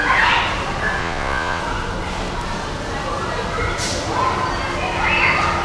Sq. Emile Mayrisch, Esch-sur-Alzette, Luxemburg - schoolyard
sound from the school yard, Sq. Emile Mayrisch, Esch-sur-Alzette
(Sony PCM D50)